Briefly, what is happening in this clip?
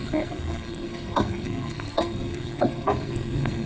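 Aseel chickens clucking: five short, sharp clucks, each a quick falling note, the fourth following close on the third.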